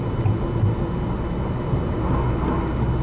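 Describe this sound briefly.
A car driving, heard from inside the cabin: a steady low rumble of engine and road noise.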